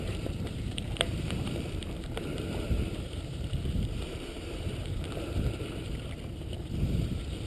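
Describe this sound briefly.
Steady low rumble of a dog-drawn mushing rig rolling over a gravel road, with wind on the microphone.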